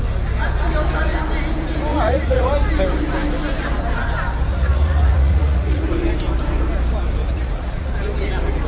Ketagalan Boulevard - Protest
Protest against the government, A noncommissioned officer's death, Sony PCM D50 + Soundman OKM II